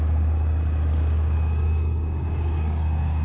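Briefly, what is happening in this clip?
Leopard 1A5 main battle tank driving at a steady pace, its MTU MB 838 ten-cylinder multi-fuel diesel giving a loud, steady deep drone, with a faint thin high whine that wavers slightly over it.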